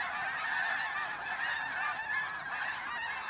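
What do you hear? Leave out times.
A large flock of snow geese calling in flight, a dense unbroken chorus of honks.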